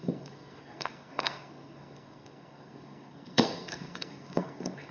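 A few faint, scattered clicks and taps of small parts and a tool being handled inside an opened smartphone, with one sharper click about three and a half seconds in.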